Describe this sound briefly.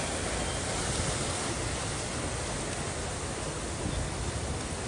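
Steady rushing and splashing of deep floodwater and heavy rain as vehicles wade through a flooded street.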